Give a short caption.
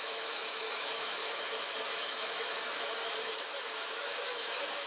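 Horizontal metal-cutting band saw running and cutting metal stock, a steady whirring hiss with a steady hum.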